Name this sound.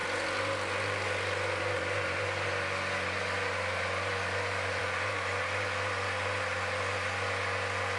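motorcycle engine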